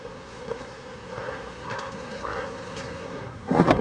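Outdoor ambience with a bird calling three times, about half a second apart, and a few faint clicks; near the end a short, loud noisy burst.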